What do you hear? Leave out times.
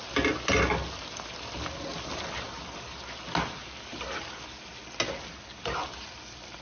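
Chicken and Thai eggplant sizzling in red curry sauce in a stainless-steel frying pan, stirred with a metal spoon.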